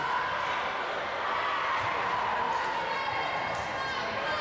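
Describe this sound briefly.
Volleyball match noise in a gymnasium: a continuous din of players' and spectators' shouting and calling, with the ball being hit and sneakers squeaking on the hardwood floor, echoing in the hall.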